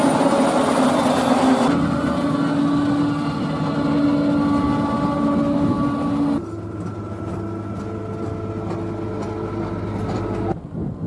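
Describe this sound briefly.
Heavy farm machinery running steadily: diesel engines and the forage harvester of a corn silage harvest, with tractors and forage wagons.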